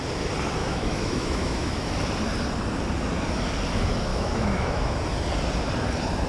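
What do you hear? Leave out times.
Steady rushing roar of falling water mixed with wind buffeting the microphone, with a few brief knocks along the way.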